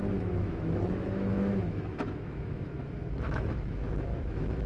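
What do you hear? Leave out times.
Mazda MX-5 (Eunos Roadster) four-cylinder engine heard from inside the cabin while drifting, its revs rising and falling over and over as the throttle is worked.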